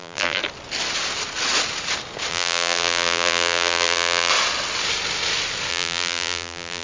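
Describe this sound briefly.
Clear plastic bag and crumpled material being handled.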